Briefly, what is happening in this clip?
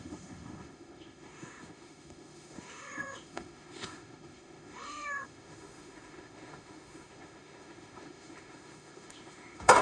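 A cat meowing several times in short rising-and-falling calls.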